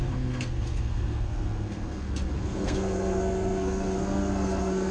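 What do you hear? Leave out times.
Race touring car's engine heard from inside the cabin under power, its note rising slowly with two drops at gear changes.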